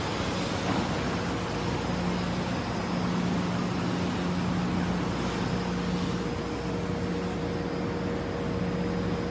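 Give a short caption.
Automatic door sanding machine running, its rotating heads of abrasive sanding strips working over a wooden door panel: a steady even hiss over a motor hum that drops in and out.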